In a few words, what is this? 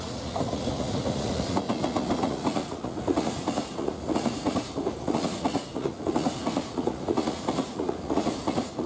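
freight train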